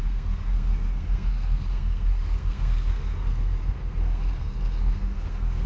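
Wind buffeting the microphone as a steady, flickering low rumble, with harbour water washing against concrete tetrapods.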